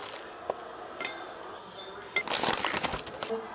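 Plastic seed pouch rustling as dry sprouting seeds are poured into a glass mason jar, the seeds rattling and clinking against the glass.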